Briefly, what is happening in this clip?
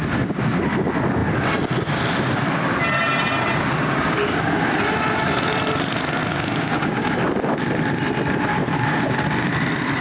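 A motor running steadily under a heavy rushing noise, as heard while travelling.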